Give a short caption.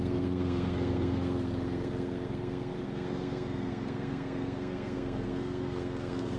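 Old Hecht walk-behind lawn mower running steadily while cutting grass.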